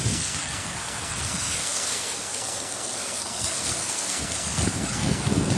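Wind gusting and buffeting the microphone over a steady hiss of rain on a wet street. Near the end a car passes, its tyres hissing on the wet road, and the sound is at its loudest.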